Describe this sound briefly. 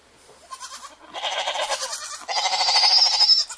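Goats bleating.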